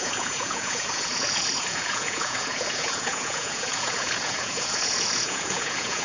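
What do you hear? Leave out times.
Forest insect chorus: a continuous high-pitched buzz.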